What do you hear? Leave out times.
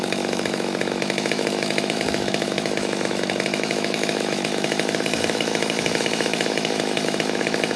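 Chainsaw engine running steadily.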